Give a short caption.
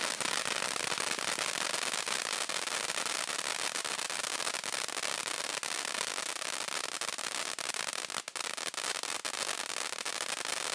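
Wolff 6405 Familie Juweel compound fountain firework spraying sparks.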